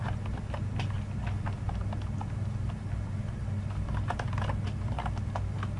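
Typing on a computer keyboard: irregular key clicks, coming faster in the second half, over a steady low hum.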